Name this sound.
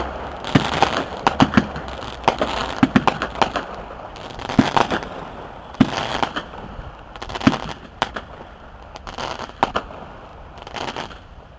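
fireworks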